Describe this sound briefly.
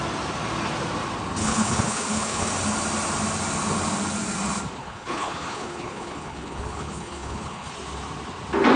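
Weichai diesel engine of a DL-360 wheeled rotary drilling rig running as the rig drives.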